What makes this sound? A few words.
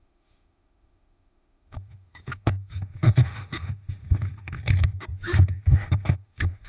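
footsteps in water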